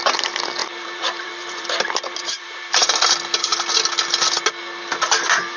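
Kitchen handling noises: irregular clicks, knocks and rustling, with one sharper knock about four seconds in, over a steady hum.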